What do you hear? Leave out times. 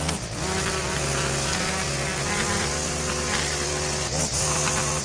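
Small gas engine of a handheld lawn tool running with a steady buzz.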